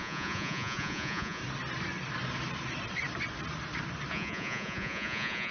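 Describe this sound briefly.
Miniature ride-on train running along its track, a steady motor hum with some mechanical rattle.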